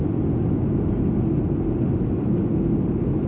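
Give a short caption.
Steady, deep cabin noise of a Boeing 737-700 in flight, heard from a window seat over the wing: the drone of its CFM56-7B engines mixed with the rush of air past the fuselage, unchanging throughout.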